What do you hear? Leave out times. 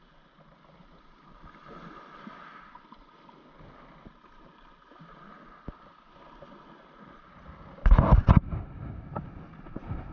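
Steady wash of sea water.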